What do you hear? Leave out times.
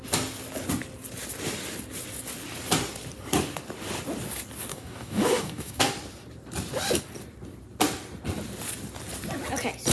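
A bag being zipped and packed.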